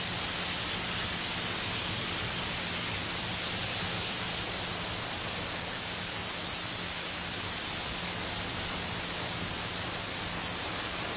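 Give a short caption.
CNC profile cutting torch cutting steel plate: a loud, steady hiss with a steady low hum underneath.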